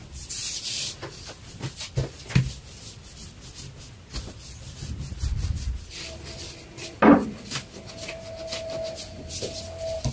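Thin baklava dough being hand-rolled back and forth around a long, thin wooden rolling pin on a floured wooden table: soft rubbing with light knocks, and one sharp knock a little past the middle.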